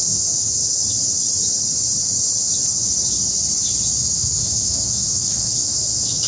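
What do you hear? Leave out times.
Steady, continuous high-pitched insect chorus, with a few faint short clicks now and then.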